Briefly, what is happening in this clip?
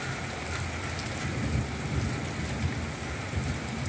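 Steady rain falling.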